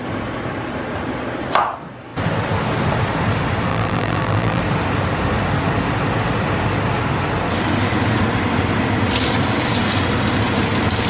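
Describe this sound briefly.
A kitchen knife cuts through potatoes onto a plastic cutting board: two sharp knocks.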